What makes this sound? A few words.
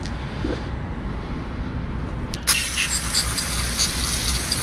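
aerosol spray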